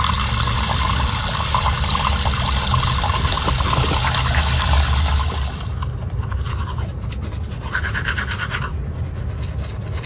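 Water running from a faucet into a sink for about six seconds, then a toothbrush scrubbing teeth in short strokes.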